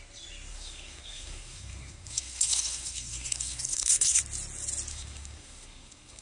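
Lumps of freshly made wood charcoal clinking and crunching as they are picked out of a cooled earth-covered pile by hand. There are a few sharp crackles, the loudest cluster about three and a half seconds in, over a low steady rumble.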